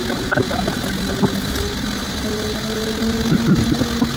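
3D printer printing: its stepper motors hum in steady tones that jump to a new pitch as the printhead changes moves, with a few sharp knocks in between.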